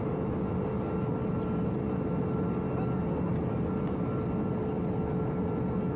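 Cabin noise of an Airbus A321 at cruise, heard from a window seat over the wing: the steady, even rush of engines and airflow, with a constant hum running through it.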